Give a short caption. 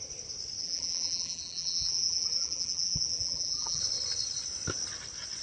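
Insects trilling steadily in a high, unbroken buzz.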